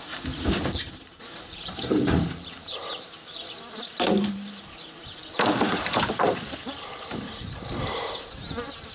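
Birch poles thrown off a truck bed, landing on a pile of poles with wooden thuds and clatter. The two loudest crashes come about three and a half and about five and a half seconds in.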